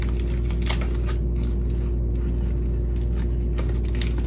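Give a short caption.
Aluminium foil crinkling and rustling now and then as a gloved hand handles a foil boat of baked fish.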